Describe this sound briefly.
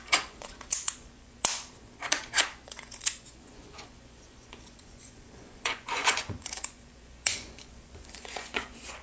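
Plastic Lego bricks and plates handled and pressed together by hand, with irregular clicks and clatters of pieces on a table.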